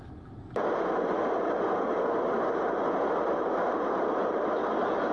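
Steady road noise of a car cruising on a highway, heard from inside the cabin: an even rush of tyres, wind and engine that starts abruptly about a second in.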